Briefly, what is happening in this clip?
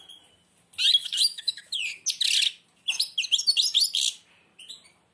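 European goldfinch (chardonneret) singing in a cage.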